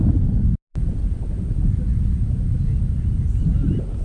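Wind buffeting the microphone: a steady low rumble, broken by a split-second dropout about a second in.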